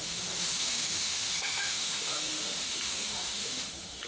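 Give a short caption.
Food sizzling on a hot teppanyaki steel griddle.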